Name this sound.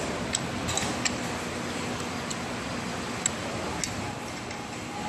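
hand tool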